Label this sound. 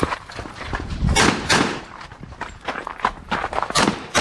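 pistol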